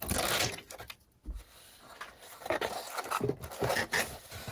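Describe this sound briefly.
Packaging being handled: plastic and paper crinkling, tearing and scraping in a dense run of irregular rustles and sharp clicks.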